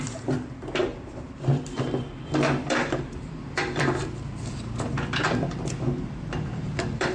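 Scattered sharp plastic clicks and light knocks as a Bajaj Pulsar 220F's new fuel pump assembly is handled and its gasket and wiring connectors are fitted, about eight in all. A steady low hum runs underneath.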